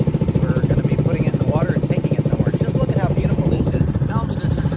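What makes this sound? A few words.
boat engine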